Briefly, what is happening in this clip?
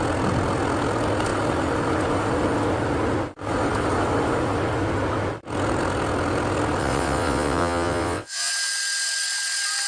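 Manual metal lathe running under cut.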